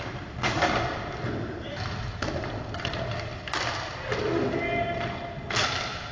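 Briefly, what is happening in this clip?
Live inline hockey game sound in a hall: repeated sharp clacks and thuds of sticks and puck hitting the wooden floor and boards, over the rumble of skate wheels, with players' voices calling out and a few brief high-pitched chirps.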